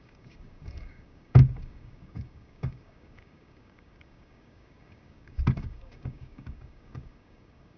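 Handling knocks: two loud knocks about four seconds apart, each followed by a short run of smaller knocks and clatter.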